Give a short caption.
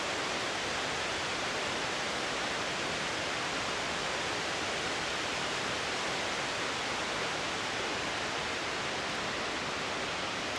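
Steady, even rush of flowing river water from the Gauley River.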